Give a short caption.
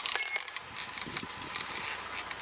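Light metallic clicks of an open-end wrench working the fitting of a motorcycle rear brake light switch, with handling sounds, over a steady mechanical hum.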